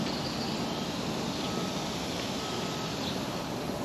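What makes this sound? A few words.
birds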